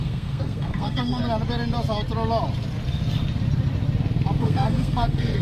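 A motor vehicle engine running steadily close by, a low continuous rumble, with people's voices talking over it in the background.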